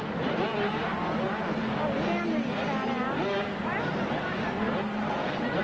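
Several 80cc two-stroke motocross bike engines revving up and down over one another, over a steady engine drone.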